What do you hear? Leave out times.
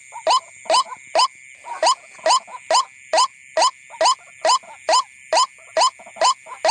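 White-breasted waterhen calling.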